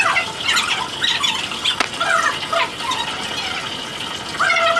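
Pomeranian puppy whining in short, high-pitched cries while it is held and washed in its bath, with one sharp click about two seconds in.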